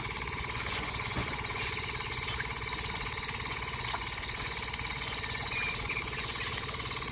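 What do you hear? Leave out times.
A small motor running steadily, driving a miniature model juicer machine.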